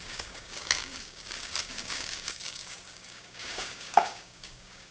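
Foil wrappers of trading-card packs crinkling and tearing as they are opened by hand, in irregular rustles with a few sharp crackles.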